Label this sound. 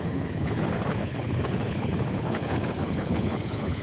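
military truck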